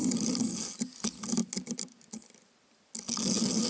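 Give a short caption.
Wind and road rumble on a bicycle-mounted camera while riding.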